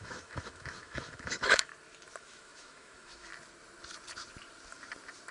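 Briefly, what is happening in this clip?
Handling noise from the camera being picked up and moved.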